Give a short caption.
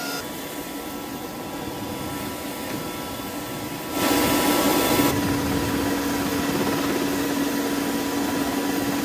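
Steady turbine whine of an HH-60 Pave Hawk helicopter, a mix of a few constant tones over a rushing noise.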